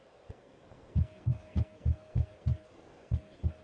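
A series of about eight faint, dull clicks, roughly three a second, starting about a second in with a short pause before the last two. They come from the computer's input while a document is scrolled page by page.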